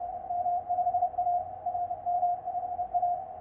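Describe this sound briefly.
Morse code (CW) signal from a ham radio receiver on the 15-metre band: a single steady tone keyed on and off, spelling out the call sign RM5A over and over, with band hiss behind it. The endless repetition is what a call-sign macro key held down sends, with the key stuck or the operator asleep on it.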